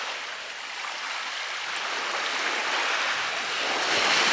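Small Atlantic waves washing onto a sandy beach: a soft, even surf hiss that dips about half a second in and swells again toward the end.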